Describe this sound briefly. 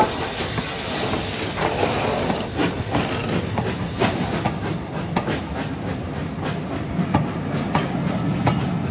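BR Standard Class 9F steam locomotive 92134 moving slowly on the track with a hiss of steam.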